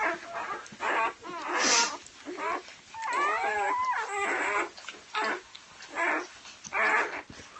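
Newborn golden retriever puppies whimpering and squeaking as they nurse: a string of short, wavering cries, about two a second.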